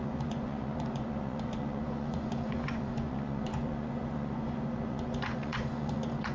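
Light clicks of a computer mouse and keyboard, scattered and faint, with three sharper clicks in the last couple of seconds, over a steady low hum.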